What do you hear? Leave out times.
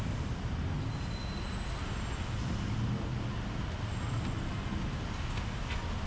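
Steady low rumble of busy city street traffic, vehicles running and passing continuously.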